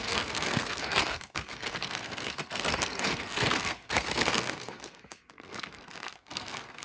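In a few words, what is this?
plastic bag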